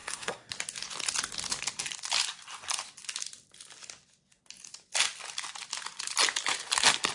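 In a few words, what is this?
foil wrapper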